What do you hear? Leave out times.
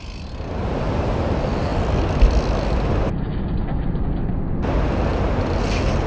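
BMX bike riding and doing a trick on concrete.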